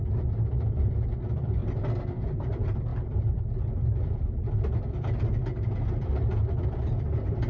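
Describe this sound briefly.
Ride-on miniature railway train running, heard from the coach just behind the locomotive: a steady low rumble from the wheels on the track, with scattered clicks and knocks throughout.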